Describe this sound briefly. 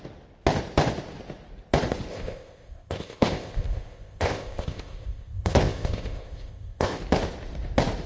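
96-shot compound firework cake firing its shots in a continuous sequence.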